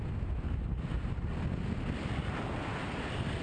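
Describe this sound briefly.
Wind buffeting the microphone of an action camera held out on a pole during a fast ski descent.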